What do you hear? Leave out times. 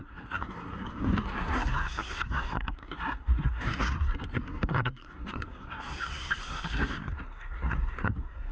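Scuba diver breathing through a regulator underwater.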